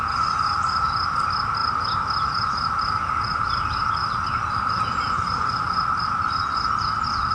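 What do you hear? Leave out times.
Chorus of 17-year periodical cicadas: a steady, unbroken drone.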